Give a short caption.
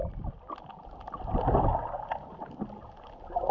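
Underwater camera sound while snorkelling: muffled gurgling and sloshing of water around the camera, with several louder swells at irregular intervals.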